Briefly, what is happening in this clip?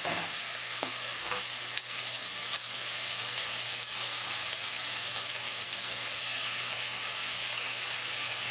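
Thin pork slices sizzling steadily in a nonstick frying pan, with a few light taps of wooden chopsticks turning the meat.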